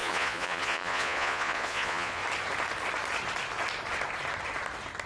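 Audience applauding: many people clapping together, dense and even, dying away near the end.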